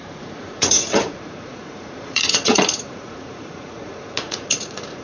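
Metal hand tools, a pair of pliers and a screwdriver, being set down onto a concrete floor: three short bursts of metallic clinks and clatter.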